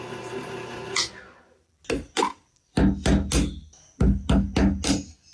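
A steady machine hum stops with a click a little over half a second in; after a short pause come about nine sharp knocks in quick groups of two or three, each with a brief ring.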